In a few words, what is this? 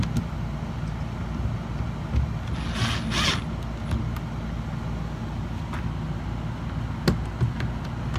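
cordless drill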